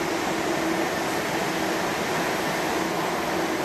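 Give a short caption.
JR East 185 series electric limited-express train running across a viaduct.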